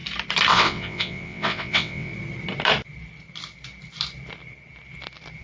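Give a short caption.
Ingredients being tipped and handled in a glass bowl of fried grasshoppers: light clicks and rustles.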